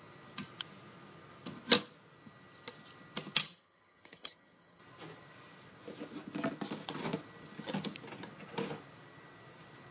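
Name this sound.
handling noise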